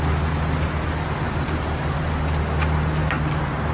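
Insects chirping in a high, even rhythm about four times a second over a steady low hum, with a single sharp click about three seconds in.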